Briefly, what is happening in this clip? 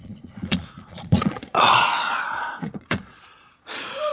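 Plastic clip holders clicking and knocking as a Fiskars axe is unclipped from its wall mount and pulled out, with rustling of the handle and clothing in between.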